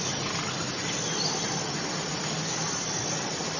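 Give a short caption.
Tropical forest ambience.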